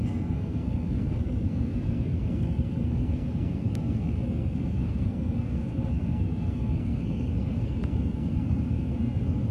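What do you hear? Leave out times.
Steady low rumble of jet engine and airflow noise heard inside the cabin of an Airbus A380-800 climbing out after takeoff, even throughout with a few faint steady tones above it.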